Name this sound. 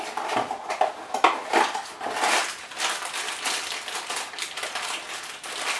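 cardboard box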